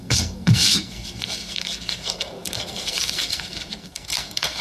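Baseball cards and a foil trading-card pack being handled on a table: a couple of soft knocks at the start, quiet rustling, then a few sharp crinkles of the pack wrapper near the end as it is gripped for opening.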